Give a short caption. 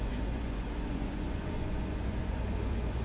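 Steady low rumble of a tour coach's engine, heard from inside the passenger cabin.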